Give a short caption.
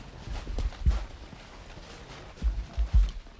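Footsteps crunching irregularly over thin snow and dry leaves, with clothing rustling and several low thumps on the microphone. Faint voices are heard in the background.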